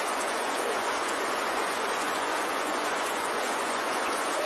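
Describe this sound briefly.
Steady rushing noise, like running water, with no pitch, rhythm or change: the masking background of a subliminal audio track.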